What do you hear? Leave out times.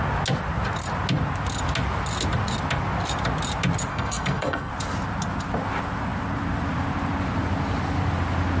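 Socket ratchet working half-inch nuts off a golf cart motor's terminal lugs.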